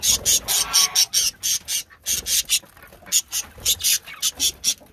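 A flock of budgerigars chattering while they feed: a dense run of short, high chirps from several birds at once, with a brief warble a second or so in. The chatter thins out a little about halfway through.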